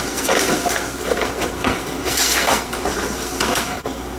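Hard plastic housing of a Roomba Clean Base being handled and pried at with a screwdriver: a scatter of small clicks and knocks as the panels are worked loose.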